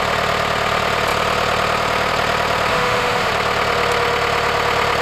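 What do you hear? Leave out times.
Ford 5600 tractor's three-cylinder diesel engine running steadily.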